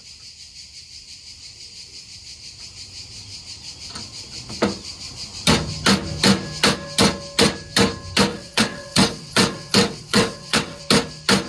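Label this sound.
hammer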